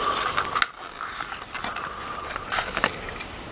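Clear plastic blister packaging crackling and clicking as a diecast toy truck is pried out of it by hand, with one sharp snap about a second in.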